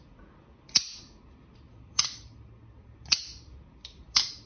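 Full-titanium Hinderer XM-18 flipper knife being flicked open and shut with a snap of the wrist. It gives four sharp metallic snaps about a second apart as the blade slams into lockup, with fainter clicks from the detent between them.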